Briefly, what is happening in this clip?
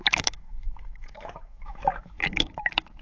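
Underwater sound from a camera below the surface.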